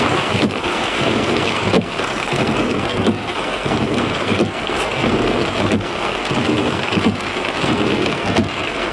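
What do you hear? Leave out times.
Heavy rain mixed with small hail drumming on a car's roof and windscreen, heard from inside the car: a dense, steady patter broken by frequent sharp, irregular hits of stones.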